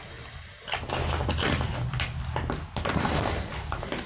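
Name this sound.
paper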